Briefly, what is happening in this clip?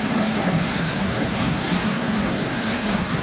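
Outdoor ambience.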